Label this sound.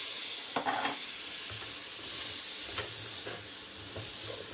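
frying pan sizzle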